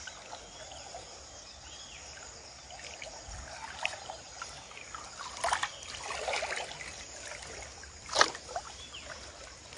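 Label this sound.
water splashing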